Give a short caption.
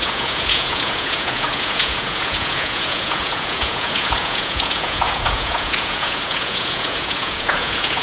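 Water falling like heavy rain from a ventilation shaft in the tunnel roof, splashing onto the tunnel floor: a steady hiss of many drops with scattered sharper splats.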